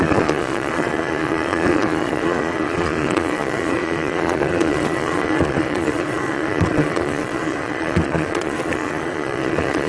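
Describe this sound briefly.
Robot vacuum cleaner running: a steady motor hum with a thin high whine, and occasional light clicks and knocks.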